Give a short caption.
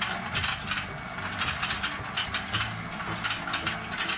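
Battery-powered toy fishing game running: the rotating plastic pond and its gears give a steady, rapid plastic clicking and clatter.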